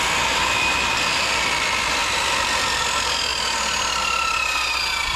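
Makita circular saw running free with no load, a steady high whine that sinks slightly in pitch. It is an old, mouldy saw whose motor still sounds good.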